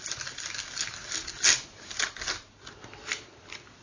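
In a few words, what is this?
parchment paper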